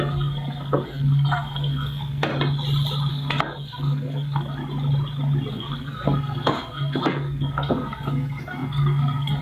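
Wooden spatula stirring chicken pieces in a frying pan, scraping and knocking against the pan again and again, over a steady low hum.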